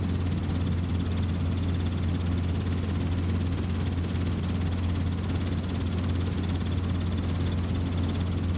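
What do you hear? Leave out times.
Robinson R22 helicopter in cruise flight, heard from inside the cabin: the four-cylinder piston engine and rotor make a loud, steady drone with no change in pitch.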